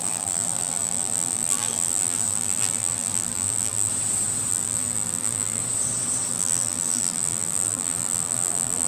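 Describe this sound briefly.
Steady high-pitched trilling of insects, unbroken, over faint outdoor background noise.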